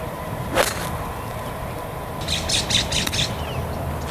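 A golf club striking the ball with a sharp click about half a second in, and another sharp click about two and a half seconds later. Birds chirp briefly in between.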